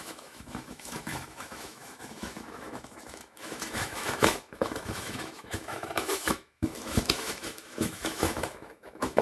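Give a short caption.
Cardboard shipping box being torn open by hand, with irregular bursts of ripping, crinkling of packing material and handling of the carton, and a few sharper rips.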